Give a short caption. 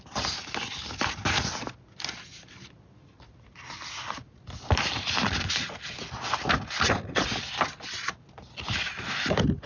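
Loose sheets of paper (old book pages and printed scrapbook paper) rustling, crinkling and sliding against each other as they are leafed through and laid down one by one.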